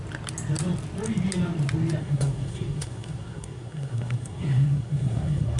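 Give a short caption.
Metal pry tool clicking and scraping against a smartphone's frame and battery while prying out a battery glued in firmly with double-sided tape. It makes a string of small sharp ticks.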